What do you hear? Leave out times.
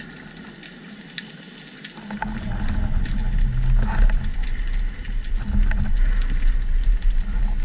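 Underwater water noise picked up by a speargun-mounted action camera as the freediver swims, with scattered clicks.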